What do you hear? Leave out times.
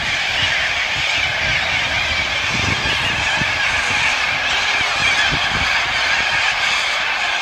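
A huge flock of corellas screeching all at once, a dense, unbroken din of overlapping calls from thousands of birds gathering at their evening roost.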